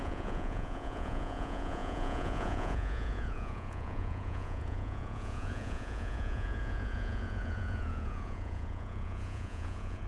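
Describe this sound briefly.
Motorcycle engine under way.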